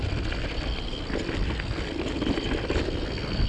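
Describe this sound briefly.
Mountain bike rolling fast down dry, rocky singletrack: a steady rush of tyre noise on dirt and loose stones, with small knocks and rattles from the bike and wind on the microphone.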